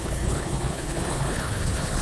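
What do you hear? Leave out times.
A steady low hum with a faint, even background noise; no welding arc.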